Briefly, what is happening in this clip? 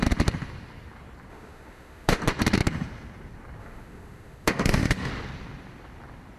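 Display fireworks firing and bursting.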